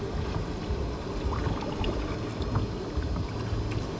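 Water sloshing and dripping around a kayak being paddled, with scattered small splashes and ticks, over a low uneven rumble of wind on the microphone.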